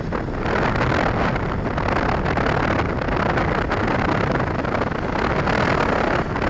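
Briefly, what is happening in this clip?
Steady wind rushing over the microphone while moving along a road, mixed with road and traffic noise.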